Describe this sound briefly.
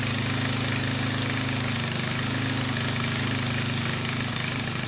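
Sears Craftsman rototiller's 8 hp Tecumseh single-cylinder engine being pull-started.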